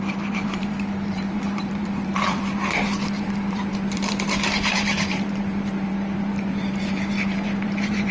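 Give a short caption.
Chef's knife cutting through a salmon head's soft bone on a wooden cutting board: a few sharp clicks and knocks.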